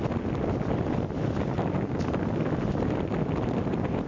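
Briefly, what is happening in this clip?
Wind buffeting the microphone on the deck of a sailboat under sail: a loud, steady low rumble with no breaks.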